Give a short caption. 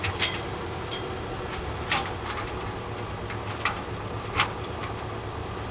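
Night ambience with a high, broken insect chirring and scattered small clicks.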